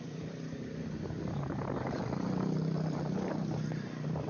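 Motor vehicle engine running with a steady low hum, growing louder through the middle and easing off near the end.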